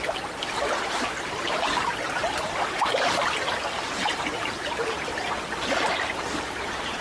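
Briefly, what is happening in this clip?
River water flowing and rippling along the bank: a steady rush of water broken by many small splashes.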